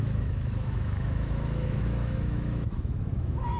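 A motorbike engine running steadily under market street noise. The background changes abruptly about three seconds in, and a short squeaky chirp comes near the end.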